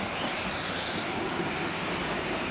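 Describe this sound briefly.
BR Standard Class 7 'Britannia' steam locomotive working hard with a train of coaches, its exhaust beats in a fast, regular rhythm that grows louder as it approaches.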